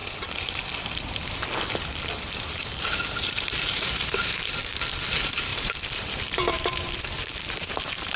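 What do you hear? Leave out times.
Cubes of pork fat sizzling in a hot metal cauldron over a wood fire, the hiss growing louder as the fat heats.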